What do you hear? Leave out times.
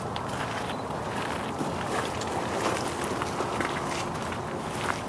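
Indistinct voices and footsteps.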